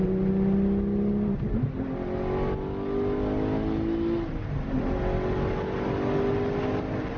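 Porsche 911 GT3's naturally aspirated 4.0-litre flat-six accelerating through the gears of its manual gearbox, heard from inside the cabin: the engine note climbs in pitch, broken by upshifts about one and a half and four and a half seconds in.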